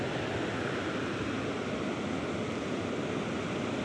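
Fast-flowing canal water rushing and churning, a steady even rush of turbulent water.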